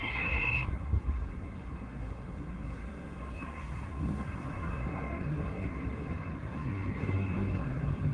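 A calico cat meows once, clearly, about half a second in, then gives fainter, longer mews in the middle.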